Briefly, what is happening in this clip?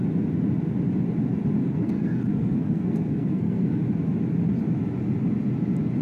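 Steady cabin noise of a Boeing 737 on descent to land, heard from a window seat beside the turbofan engine: an even, low rumble of engine and airflow.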